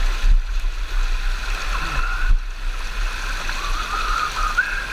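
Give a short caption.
Fast, high-running river water flowing steadily around a wading angler, with a fluctuating low rumble underneath.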